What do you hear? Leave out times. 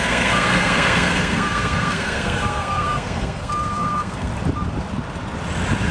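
Komatsu FG20ST-16 propane forklift's four-cylinder engine starting and revving up and down.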